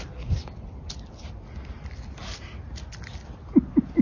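A puppy gives four quick, short yips in play close to the microphone near the end, each dropping in pitch. Before them there is faint rustling with a few light clicks.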